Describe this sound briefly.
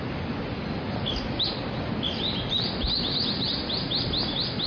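A small bird calling with short, high descending chirps.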